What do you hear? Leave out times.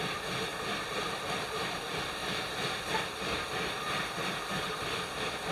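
Rebuilt Bulleid Pacific steam locomotive standing with its train, giving off a steady hiss of steam. In the later part a faint regular pulsing runs under the hiss.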